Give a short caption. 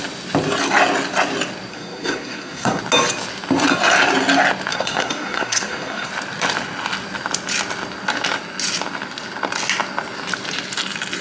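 Wooden spoon stirring a thick soy milk soup with wood ear mushrooms in a saucepan, with scattered scrapes and light clicks.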